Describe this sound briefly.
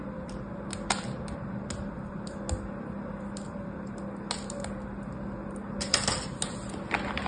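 Thin strips of carved soap crackling and clicking as fingers bend and break them over a plastic box of soap pieces, in a few short clusters of crisp clicks over a faint steady hum.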